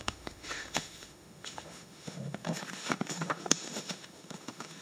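A paper booklet handled and its pages opened, with light rustling and a few sharp clicks.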